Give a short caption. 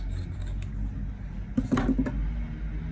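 Plastic makeup compacts handled by hand.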